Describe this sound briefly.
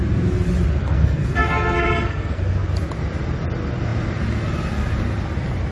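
Steady low rumble of background road traffic.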